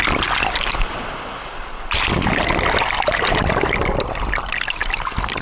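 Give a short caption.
Ocean surf churning around a camera dunked in the waves, going under and coming back up.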